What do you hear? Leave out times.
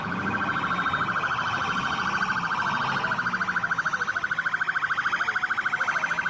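Sheriff's patrol car siren sounding continuously in a fast, rapidly pulsing warble.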